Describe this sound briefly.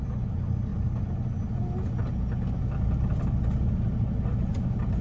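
A semi truck's diesel engine running steadily at low idle as the truck creeps to a stop.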